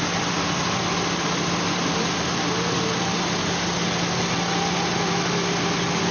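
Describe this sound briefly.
Abplanalp TFG belt grinder running steadily with its coolant flowing, grinding the face of an aircraft brake pad: a constant rush of noise over a steady low hum.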